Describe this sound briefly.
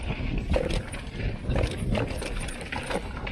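Mountain bike riding fast down a dry dirt trail: wind on the microphone, tyres on dirt and gravel, and the bike rattling with frequent knocks and clatter over the bumps.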